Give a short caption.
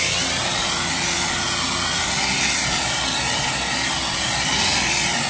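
Pressure washer running: steady engine hum under the loud hiss of high-pressure water spraying onto concrete, the hiss wavering as the spray moves.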